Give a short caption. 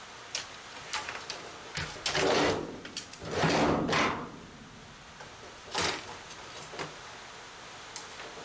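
Metal and circuit-board parts of a large Dell monitor being pulled apart by hand.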